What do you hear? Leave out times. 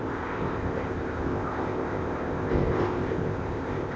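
R62A subway car heard from inside, running steadily along the track: a continuous rumble of wheels on rail with scattered clicks over rail joints.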